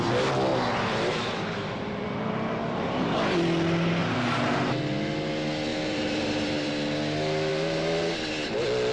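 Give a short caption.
Motorcycle and car engines racing past at high speed, pitch climbing through the gears and falling away as they pass, with several whooshing fly-bys.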